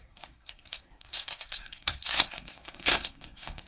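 Foil wrapper of a Panini Select trading card pack crinkling as it is torn open. A few light clicks come first, then a dense run of crackly rustling through the middle.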